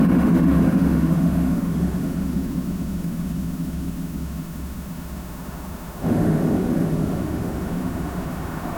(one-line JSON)
{"title": "Genappe, Belgique - Inside the bridge", "date": "2016-04-15 13:10:00", "description": "Inside an higway bridge. Recording the expansion joint, with the intense reverberation of the trucks crossing.", "latitude": "50.62", "longitude": "4.53", "altitude": "83", "timezone": "Europe/Brussels"}